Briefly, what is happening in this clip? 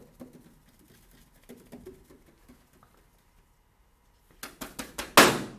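Whiteboard eraser rubbing across a whiteboard in a series of soft wiping strokes.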